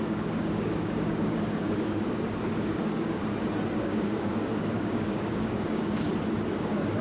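R188 subway train standing at the platform with its doors open, its air-conditioning and on-board equipment running in a steady hum.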